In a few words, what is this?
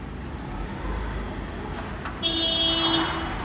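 car horn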